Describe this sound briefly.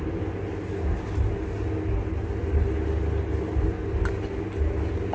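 A steady low rumble with a steady hum of several tones held at one pitch.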